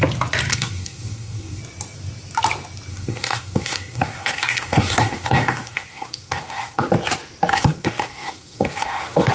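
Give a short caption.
Metal ladle stirring thick batter in a plastic basin, with irregular clicks and knocks against the bowl as the batter is poured in and sliced bananas are added.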